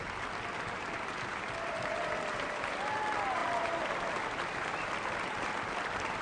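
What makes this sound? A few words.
applause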